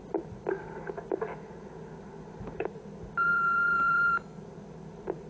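Panasonic answering machine playing back its recorded messages: a few sharp clicks, then one steady beep about a second long, about three seconds in.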